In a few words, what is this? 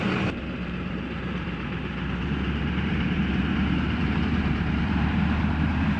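pickup truck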